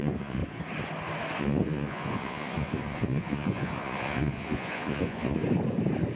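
Jet engines of an Airbus A320-family airliner running at taxi power, a steady whine and hiss that swells and eases as it comes closer. Wind buffets the microphone with a gusty low rumble underneath.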